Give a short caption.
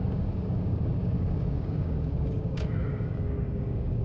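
Steady low road and engine rumble inside the cabin of a BMW with an M57 diesel cruising at highway speed.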